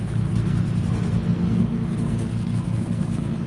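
An engine running steadily, a low drone with a few even tones that holds without change.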